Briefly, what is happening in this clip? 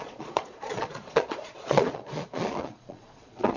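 Irregular clicks, knocks and rustling from scissors and packaging being handled close to the microphone.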